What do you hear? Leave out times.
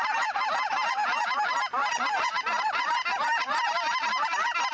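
A large flock of lesser Canada geese calling, a dense, unbroken chorus of many overlapping honks.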